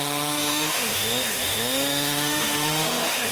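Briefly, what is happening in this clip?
Petrol-engined saw cutting wood.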